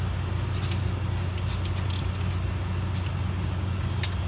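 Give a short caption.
Steady low mechanical hum, with a few faint, irregular light clicks from a socket wrench being handled.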